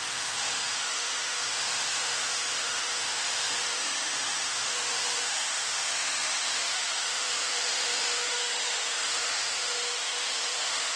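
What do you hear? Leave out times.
Electric angle grinder running steadily under load, its 3000-grit dry resin diamond polishing pad pressed onto a marble floor with no water. A constant motor whine sits over the hiss of the pad on the stone, at the final, finest grit of the polishing sequence.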